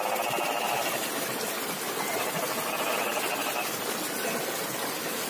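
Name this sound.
frog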